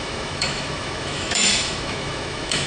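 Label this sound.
metal clink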